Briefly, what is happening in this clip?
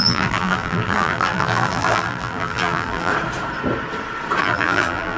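Metal bakery rack trolley rattling and clanking as it is wheeled into a rack oven.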